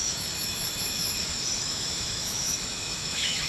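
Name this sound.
insects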